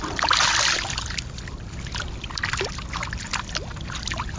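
Shallow muddy water splashing and sloshing around a fishing net, with many small trickling splashes and a louder splash about half a second in, over a steady low rumble. A sharp tap comes near the end.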